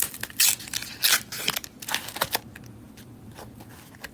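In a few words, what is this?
paper wrapper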